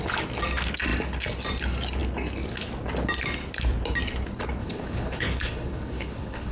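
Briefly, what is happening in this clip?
Close-miked eating of saucy instant noodles: wet slurps as noodle strands are sucked in, chewing, and frequent small clicks of chopsticks against a plate.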